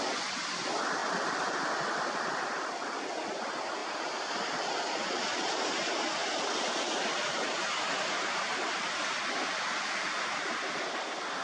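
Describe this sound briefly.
Sea surf washing onto a beach: a steady rush that swells and eases slowly.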